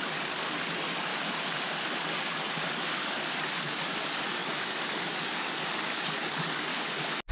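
Small waterfall splashing down a rock face onto rocks and into a shallow pool, a steady even rush of water. It cuts off abruptly near the end.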